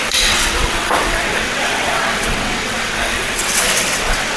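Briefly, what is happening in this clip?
Light rustling of stems and dried grasses as a large bouquet is handled.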